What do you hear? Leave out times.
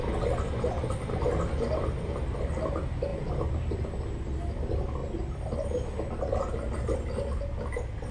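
Amplified plant instruments played through loudspeakers: dense, irregular crackling and scratching over a low rumble.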